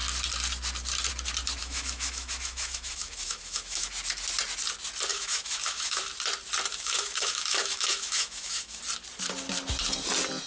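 A stiff brush scrubbing along the metal edge of a sliding entrance door: repeated short, scratchy back-and-forth strokes, cleaning out the grime that makes the door run heavily.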